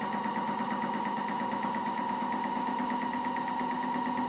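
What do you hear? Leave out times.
Moore jig borer running, its spindle turning a boring head that cuts a 5/8-inch radius into the part. It is a steady machine hum with a constant high whine.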